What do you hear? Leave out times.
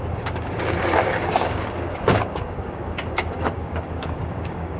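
Scattered knocks and clicks of hands handling a homemade wooden kayak cart with PVC pipe rollers, over a steady low hum.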